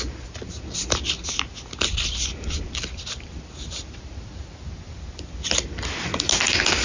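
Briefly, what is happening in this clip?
Clear plastic photocard sleeve crinkling and clicking as a card is worked into it and pushed into a binder page pocket.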